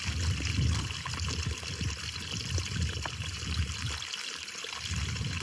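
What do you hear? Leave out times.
Water trickling, with gusts of wind buffeting the microphone in low rumbles that come and go.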